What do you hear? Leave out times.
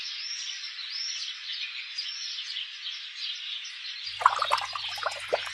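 A dense outdoor chorus of small animals chirping: many quick repeated chirps over a steady hiss.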